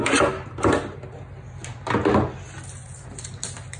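A few sharp clunks and clacks from card-trimming tools being worked and set down on a wooden table. The loudest come about half a second and a second in, then a pair just past two seconds, with light ticks near the end.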